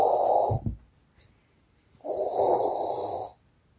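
Two long breathy hisses, each lasting a little over a second, the second about two seconds after the first.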